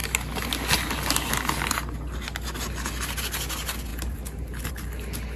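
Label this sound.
plastic bag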